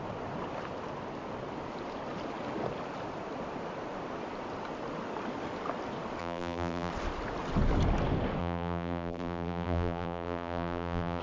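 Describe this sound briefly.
Steady rush of river water pouring over rocky shoals, mixed with wind on the microphone.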